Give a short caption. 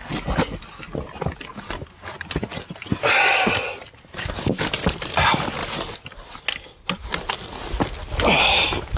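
A hiker's footsteps, scuffs and knocks on rock while scrambling up a steep rocky stretch.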